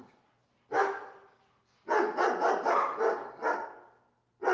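Dogs barking in quick runs of short barks, in three bouts: a single bark about a second in, a longer burst in the middle, and another starting near the end, with short silent gaps between.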